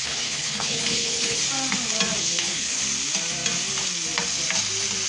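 Onion, garlic and sliced green aromatics sizzling in hot oil in a frying pan, while a metal spatula stirs them, scraping and clicking against the pan many times.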